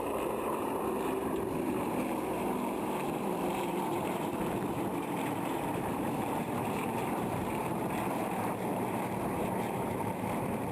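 Yakovlev Yak-52 aerobatic aircraft's nine-cylinder radial piston engines droning steadily overhead as the formation climbs.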